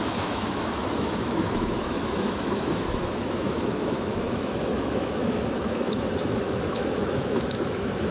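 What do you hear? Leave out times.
Small creek's water rushing steadily.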